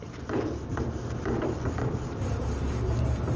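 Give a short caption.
A whiteboard being wiped clean.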